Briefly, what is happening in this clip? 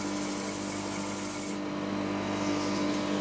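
Wood lathe running steadily, its motor humming, with the hiss of abrasive paper sanding the spinning Leylandii vessel.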